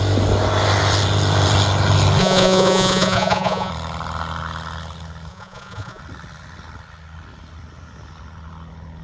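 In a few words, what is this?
airplane engine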